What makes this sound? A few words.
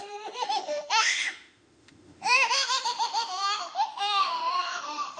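baby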